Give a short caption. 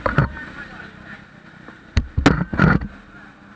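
Motorcycle and car traffic at a junction: scooter engines idling and pulling away close by, a steady drone.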